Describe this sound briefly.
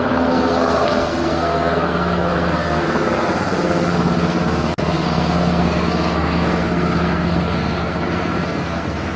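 A Seahawk helicopter flying past.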